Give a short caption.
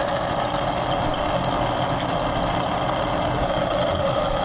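A Homedics Soothing Sounds machine playing a recorded running-water sound through its speaker, a steady hiss.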